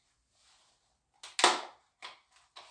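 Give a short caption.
Cardboard-and-plastic blister pack of a die-cast toy car two-pack being torn open by hand.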